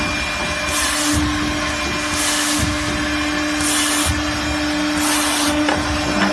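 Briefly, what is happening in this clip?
CNC side hole drilling machine running with a steady motor hum.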